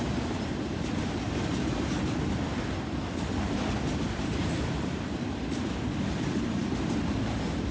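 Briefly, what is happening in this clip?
Freight train of autorack cars rolling past, its steel wheels running on the rails: a steady rumble with scattered clacks.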